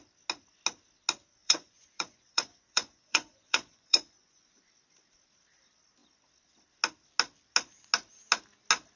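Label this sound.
hammer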